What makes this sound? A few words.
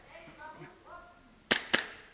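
airsoft gun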